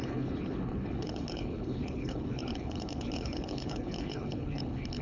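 Steady low rumble of a car's engine and tyres at slow speed in heavy highway traffic, heard inside the cabin through a dashcam's microphone, with faint irregular high-pitched ticks over it.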